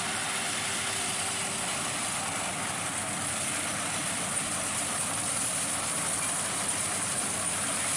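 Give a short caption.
Tracked rice combine harvester's engine and machinery running loud and steady at working speed, with a steady whine held throughout.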